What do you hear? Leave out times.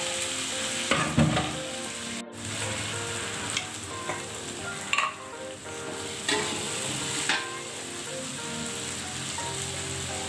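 Chili sambal paste sizzling in hot oil in a metal wok, just added to the fragrant fried shallots, with a metal spatula scraping and tapping the wok as it is stirred.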